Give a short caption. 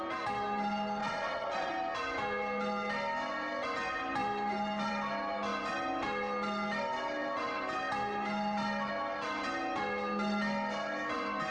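A ring of six church bells, tenor 9 cwt in A♭, being rung full circle in an unbroken, even rhythm of strikes. It is heard close up inside the bell chamber, so the bells ring loud and overlap.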